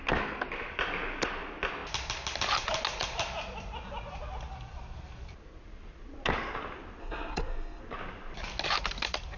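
Airsoft guns shooting. Two louder single shots come about half a second and six seconds in, and quick runs of sharper cracks come about one and a half to two and a half seconds in and again near the end.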